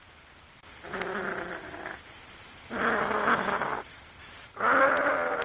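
A man's voice making three drawn-out, wordless monster noises, each a second or more long, the last the longest and loudest.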